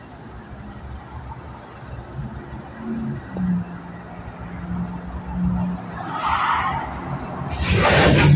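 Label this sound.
vehicle engine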